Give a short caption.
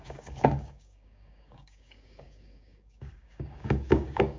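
Thick cardboard board books being set down, knocked together and slid into a cardboard tray one after another, giving irregular knocks and taps with rubbing and scraping in between.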